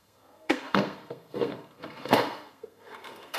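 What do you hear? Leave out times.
Pressure lid of a Ninja Foodi Max multicooker being set onto the pot and turned closed: about half a dozen clunks and clicks of the lid against the cooker body.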